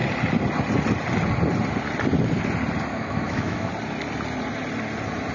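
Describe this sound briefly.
Wind buffeting the microphone in steady gusts, over the distant drone of a Massey Ferguson 241 tractor's diesel engine working a flooded paddy with a rotavator.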